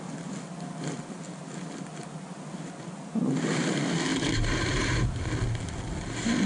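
Oil paintbrush scraping across a smooth painting panel, growing louder with rustling handling noise in the middle and a single sharp knock about four seconds in. A short falling tone sounds near the end.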